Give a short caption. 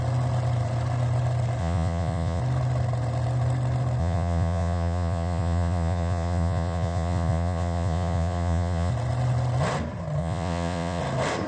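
Vintage front-engine dragster's engine idling steadily.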